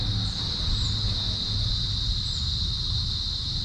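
Steady high-pitched drone of insects, crickets by its character, with short high chirps about once a second over it.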